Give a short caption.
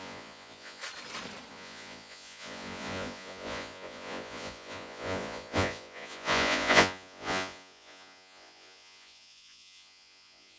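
Irregular rustling and crinkling from hands-on work.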